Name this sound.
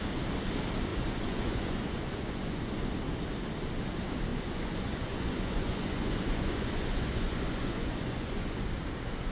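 wind noise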